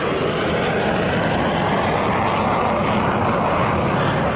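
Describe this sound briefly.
Fighter jet making a fast low pass, its jet engines giving a loud, steady roar.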